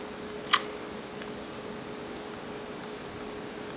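A single short, sharp click about three quarters of a second in, the iPod touch's unlock click as the screen is slid open, over a quiet steady hiss with a faint hum.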